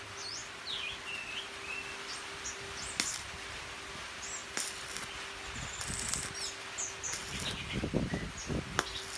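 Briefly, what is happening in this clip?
Small birds chirping, with short crackling bursts from a stick-welding electrode arcing on thin round metal pipe.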